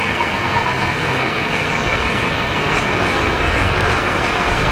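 Outdoor ambience: a faint high-pitched warbling tone, wavering several times a second, fades out about four seconds in, over a low steady rumble.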